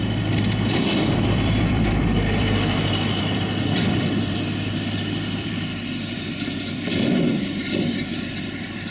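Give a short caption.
Romanian 060-DA (LDE2100) diesel-electric locomotive, with its Sulzer 12-cylinder engine running, hauling a freight train slowly through a station.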